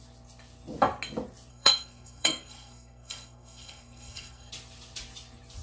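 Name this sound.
paintbrush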